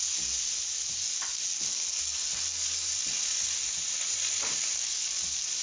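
Chopped onion frying in butter in a hot skillet at medium-high heat: a steady, even sizzle, with a couple of faint clicks.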